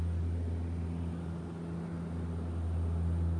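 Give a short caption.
Cabin drone of a Viking DHC-6-400 Twin Otter's two Pratt & Whitney PT6A turboprops in flight.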